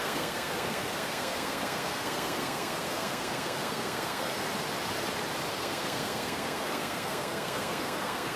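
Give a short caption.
Whitewater river rapids rushing loudly and steadily, an even noise of churning water.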